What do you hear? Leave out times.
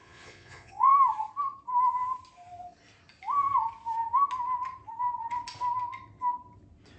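A person whistling a tune in single sliding notes, in short phrases with pauses.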